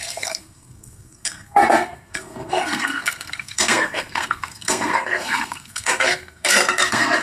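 Thin coconut milk pouring briefly into an aluminium pressure cooker. Then a steel ladle stirs the vegetable stew, repeatedly clinking and scraping against the cooker's metal sides.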